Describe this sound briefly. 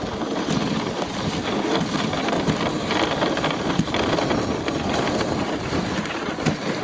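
Dog sled runners scraping and crunching steadily over a packed snow trail, with many small knocks and rattles from the sled.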